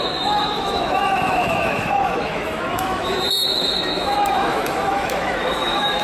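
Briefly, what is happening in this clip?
Echoing voices and shouts in a gymnasium during a wrestling match, with scattered sharp knocks.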